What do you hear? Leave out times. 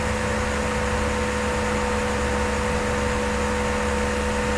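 Steady electrical mains hum with an even hiss, and a few faint steady tones in it.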